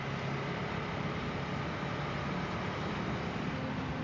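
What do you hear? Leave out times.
Motorcycle engine running at road speed under wind and road noise, its pitch shifting a little as the rider changes throttle.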